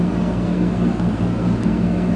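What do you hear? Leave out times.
A steady, unchanging low machine hum with a few even tones, like a running motor or compressor.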